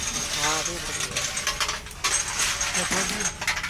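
Rapid metal clinks and clatter of steel engine parts and tools being handled, with a few louder clanks among them.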